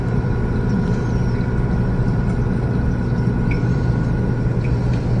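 DigiBoil electric still running: a steady low hum with the sour mash bubbling inside the glass column, and a few faint ticks near the end.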